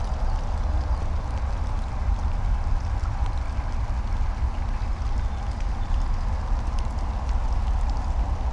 14:46 Berlin Buch, Lietzengraben - wetland ambience
Deutschland, 14 April 2022